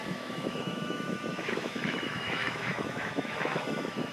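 Radio-controlled model airplane flying overhead, its motor a steady high-pitched drone.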